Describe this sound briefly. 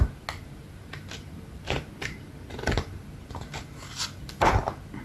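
Sheets of a paper pad being turned one after another: faint, short rustles and flicks of card-weight patterned paper, about ten in all.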